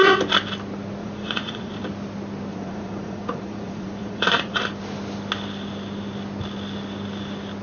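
Radialva Groom valve radio, unstable and oscillating, sounding through its loudspeaker: a loud howl cuts off in the first moment, then a steady hum and a constant very high-pitched whine carry on, with a few faint clicks. The restorer suspects that the home-made coils, or wrongly phased negative feedback from the output transformer secondary, are causing the instability.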